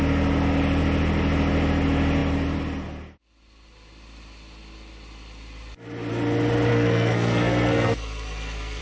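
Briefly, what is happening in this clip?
John Deere 2025R compact tractor's three-cylinder diesel engine running steadily while working a front snow thrower.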